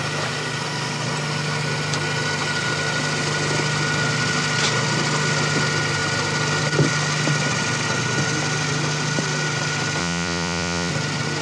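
Steady low hum with an even hiss and a faint steady high tone, the background noise of an old 1980s videotape soundtrack. A single soft knock comes about six and a half seconds in.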